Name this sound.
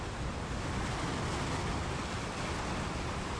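sea water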